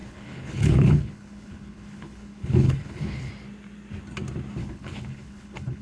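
The plastic pan-and-tilt head of a lightweight tripod being swung by its handle, moving smoothly. Two short movement sounds come about one second and two and a half seconds in, followed by a few faint ticks.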